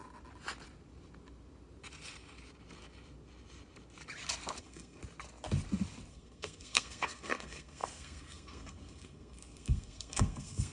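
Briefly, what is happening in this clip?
Picture book being handled: paper rustling and page sounds.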